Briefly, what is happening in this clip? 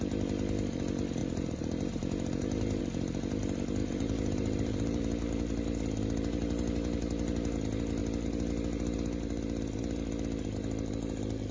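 Echo Power Edge 280 edger's small two-stroke engine running steadily.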